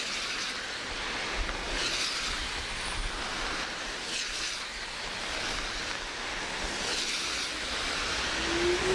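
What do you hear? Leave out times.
Ichibata Electric Railway 2100 series electric train pulling out of the station: a steady hiss and running noise.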